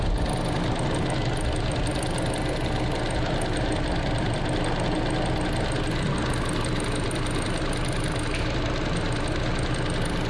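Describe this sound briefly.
2012 Hyundai Elantra's four-cylinder engine idling steadily, with a fine fast ticking. The engine has a cylinder 3 misfire from a shorted ignition coil, yet it makes no obvious abnormal noise.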